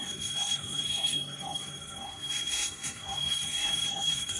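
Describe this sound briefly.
Electrosurgical unit's steady high activation tone while a monopolar cautery pencil is applied to the skull.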